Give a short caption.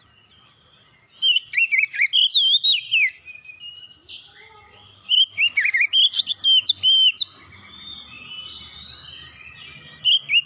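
Oriental magpie-robin singing.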